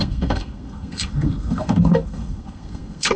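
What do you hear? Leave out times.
Scattered light clicks and small knocks at irregular intervals, from handling the fishing rod and spinning reel while jigging from a small boat, over a low rumble of wind and water.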